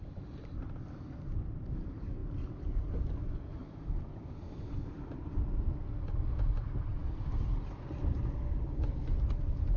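Wind buffeting the microphone over open water: a steady low rumble that swells and grows louder about halfway through.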